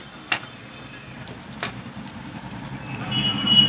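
A few faint clicks of the plastic cartridge drum unit being handled, then a motor vehicle engine growing steadily louder in the background from about three seconds in.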